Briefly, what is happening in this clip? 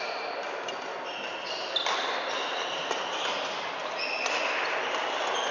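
Badminton doubles rally.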